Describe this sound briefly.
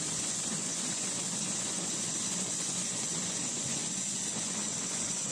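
A steady, loud rushing noise with a high hiss on top, unchanging throughout.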